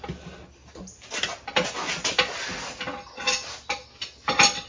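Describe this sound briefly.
Metal clanks and scrapes at a manual tire changer: the steel tire bar knocking against the machine and the wheel, and the rubber tire rubbing over the rim as it is worked loose.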